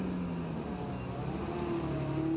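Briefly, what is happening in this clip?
Heavy earthmoving machine's diesel engine working, its pitch rising and falling with the load.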